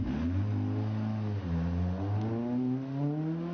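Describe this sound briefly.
Small hatchback rally car's engine pulling hard out of a hairpin.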